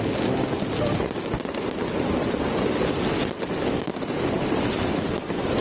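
Wind rumbling over the microphone of a moving electric unicycle, with distant fireworks popping and crackling now and then, in clusters about one and three and a half seconds in.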